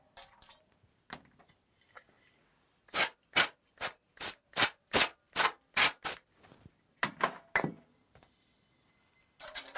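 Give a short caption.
A small stiff brush scrubbing the metal bottom plate of a PlayStation 4 in bursts of rough back-and-forth strokes, broken by short pauses.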